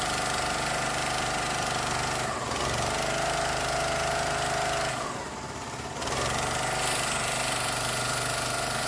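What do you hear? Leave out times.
Motorboat engine running steadily with a knocking rumble. Its pitch shifts abruptly a few times.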